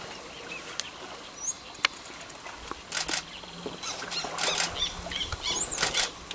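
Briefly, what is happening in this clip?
Giant otters splashing in shallow water and scrambling on a sandy bank.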